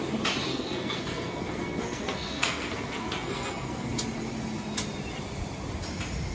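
London Underground 1972 Stock train running past: a steady rumble of wheels and running gear, with scattered sharp clicks as the wheels pass over rail joints.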